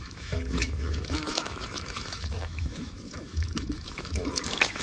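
Wet squelching, slapping and clicking of live catfish being handled in mud and water, with the fish shifting and flapping.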